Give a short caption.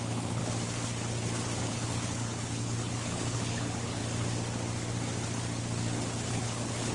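27-foot cabin cruiser's 50 HP diesel engine running steadily at cruising speed, heard on board, over the constant rush of water in the stern wash.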